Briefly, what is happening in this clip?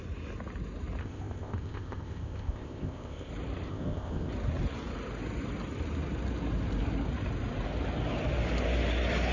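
Road traffic: two vehicles pass one after another, each swelling and fading away. The first is the louder.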